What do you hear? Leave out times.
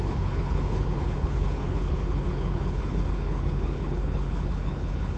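Alsthom diesel-electric locomotive running light, its diesel engine drumming with a steady low drone.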